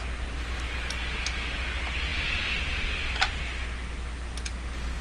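A few separate computer mouse clicks spaced out over several seconds, over a steady low electrical hum.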